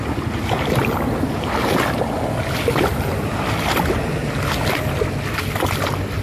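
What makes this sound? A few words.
wading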